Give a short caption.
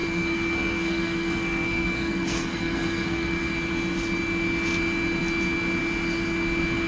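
Small forge running with a steady, even hum at a fixed pitch while the axe head heats in it.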